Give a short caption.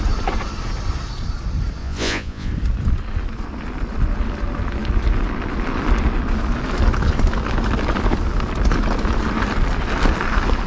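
Enduro mountain bike ridden down a dirt trail, heard from an action camera: wind buffeting the microphone over tyre rumble and the rattle and clicking of the bike.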